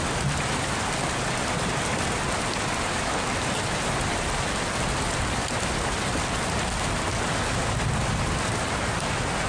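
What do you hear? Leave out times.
Steady rain falling.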